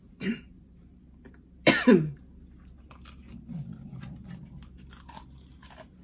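A woman coughs twice, the second cough about two seconds in and the louder, then chews crunchy food with small scattered crunches.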